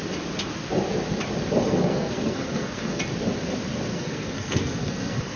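Rolling thunder from a heat thunderstorm: a low rumble that swells about half a second in and dies away near the end, over a steady hiss.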